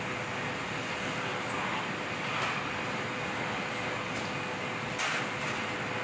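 Steady hiss of commercial kitchen ventilation fans running, with a faint steady hum and a light click about five seconds in.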